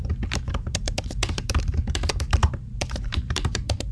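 Typing on a computer keyboard: a quick, irregular run of keystrokes, with a short pause about three seconds in.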